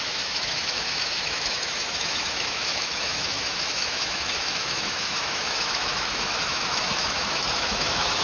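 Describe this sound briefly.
Heavy thunderstorm rain pouring steadily onto a flooded street, a continuous hiss.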